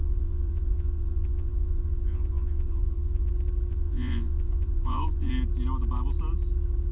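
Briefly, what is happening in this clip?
Steady low rumble of a car idling, with a constant hum over it and indistinct voices coming through now and then.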